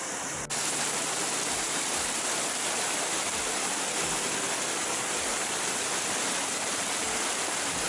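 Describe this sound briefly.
Loud, steady rush of water from a mountain waterfall and rocky stream, an even hiss.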